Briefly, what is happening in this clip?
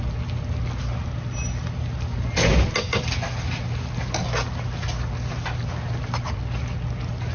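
Metal tongs clinking and scraping against a skillet of steak and vegetables in tomato sauce as it is stirred, with a few sharper metal clanks.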